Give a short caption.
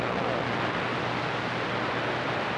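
CB radio receiver on channel 22 hissing with static from a skip signal.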